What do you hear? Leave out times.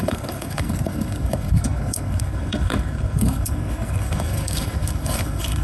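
Irregular light clicks and small metallic clinks from the parts of a toy model car being handled and worked on, over a steady low hum.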